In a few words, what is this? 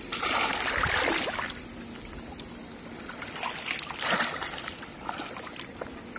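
water splash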